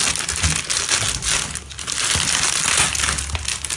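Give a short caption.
Thin plastic wrapping on a magazine being torn open and crinkled by hand.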